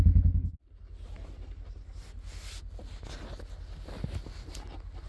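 A small engine idling with a low, even throb cuts off abruptly about half a second in. After that come faint rustling and a few light metallic clicks as gloved hands handle a steel trap.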